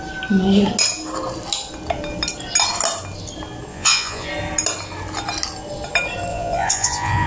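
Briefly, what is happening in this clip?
Metal utensils clinking and scraping against a ceramic plate as chopped grilled pork is tossed and mixed, with sharp, irregular clinks.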